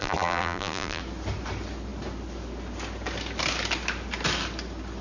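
Clicks and knocks of small kitchen containers and jar lids being picked up and handled on a counter, the loudest knock about half a second in and a quick cluster of clicks around four seconds in.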